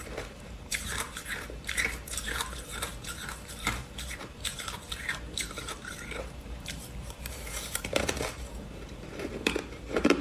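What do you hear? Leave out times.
Crushed ice being eaten: a dense run of crackling crunches as ice is bitten and chewed, with a metal spoon scraping and scooping through ice in a plastic cup.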